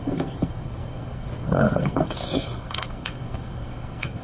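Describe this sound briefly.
Handling noise from fitting a cable and shotgun microphone into a plastic pistol-grip shock mount: scattered light clicks, taps and rustles.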